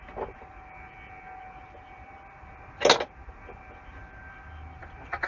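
A steady mechanical hum, with a single sharp metallic clank about three seconds in and a couple of lighter knocks near the end, as a metal oil can is handled over the transmission fill tube during an ATF top-up.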